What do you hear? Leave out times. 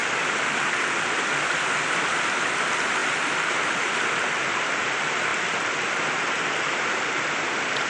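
Steady rushing of a mountain creek (quebrada) flowing over rocks, an even noise that does not change.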